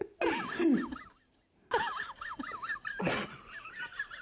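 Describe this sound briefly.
Laughter in a string of short pulses.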